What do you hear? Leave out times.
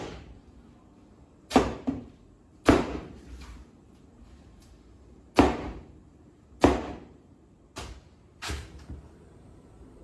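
A large kitchen knife chopping through a raw pumpkin onto a cutting board.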